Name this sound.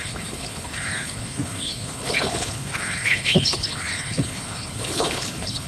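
boat paddle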